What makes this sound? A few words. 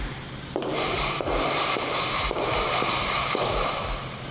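film score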